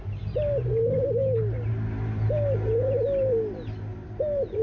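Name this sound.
dove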